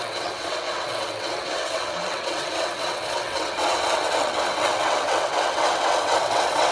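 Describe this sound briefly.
Model steam train running on the layout track.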